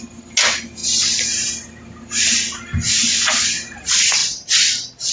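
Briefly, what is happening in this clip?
Forklift hydraulics hissing in a string of short bursts as the mast and forks are worked.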